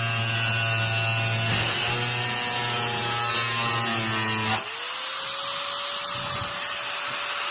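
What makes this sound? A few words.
angle grinder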